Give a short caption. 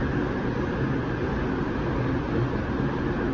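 Cabin noise inside an MTR West Rail Line electric train running: a steady rumble and hum of the carriage.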